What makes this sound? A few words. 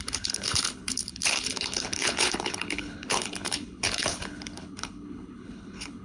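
booster pack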